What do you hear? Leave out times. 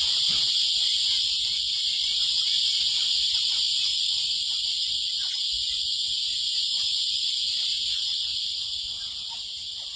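A steady, high-pitched insect chorus of the cricket kind, unbroken throughout.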